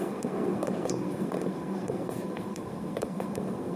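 Stylus tapping and clicking on an iPad's glass screen during handwriting: irregular, light, sharp clicks, a dozen or so, one of the louder ones just after three seconds in.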